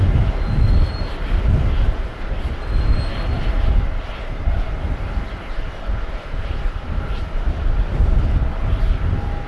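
Airbus A350-941 jet airliner on final approach, its Rolls-Royce Trent XWB turbofans heard as a loud low rumble that rises and falls unevenly, with a faint steady whine above it.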